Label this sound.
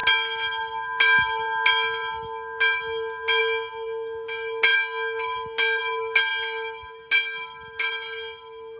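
church bell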